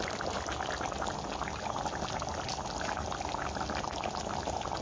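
Fish curry bubbling in a pot, a steady run of many small pops.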